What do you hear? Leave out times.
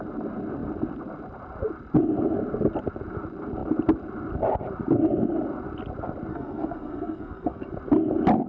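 Muffled underwater ambience: a low, uneven rumble and gurgling of water with scattered sharp clicks and knocks.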